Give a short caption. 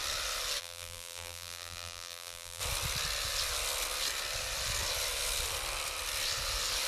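Makita cordless battery hedge trimmer running steadily, its reciprocating blades cutting through a leafy hedge, with irregular low rumbles underneath.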